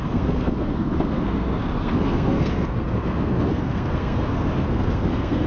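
Strong wind buffeting the microphone: a loud, steady rumbling rush.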